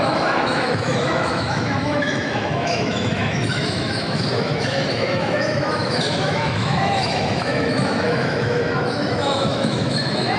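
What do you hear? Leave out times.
A basketball dribbling and bouncing on a hardwood gym floor during play, under a steady babble of players and spectators talking and calling out, echoing in a large gym.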